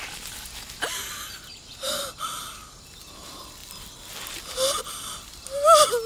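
A woman breathing hard in gasps and wheezes, several separate breaths, ending in a short moaning cry about five and a half seconds in, which is the loudest sound here.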